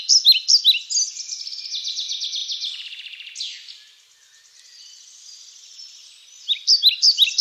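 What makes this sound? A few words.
songbird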